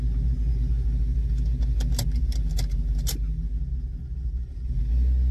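Hemi V8 race truck's engine and exhaust droning low and steady, heard inside the cab while driving, swelling louder near the end. A few sharp clicks come about two seconds in.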